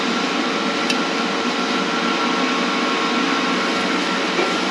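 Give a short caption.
Steady mechanical whirring hum with an even hiss, like a fan running, with a few light ticks and taps now and then.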